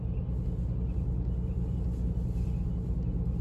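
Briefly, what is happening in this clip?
Train running noise heard inside a diesel railcar's cabin: a steady rumble with the engine's low hum.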